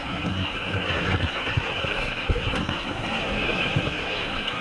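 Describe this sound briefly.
1964 NASCAR stock cars' V8 engines running at speed on the track, heard off an old phonograph record.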